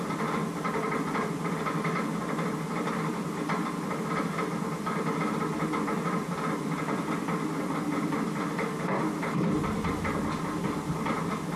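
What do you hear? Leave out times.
Steady kitchen background hum and rumble.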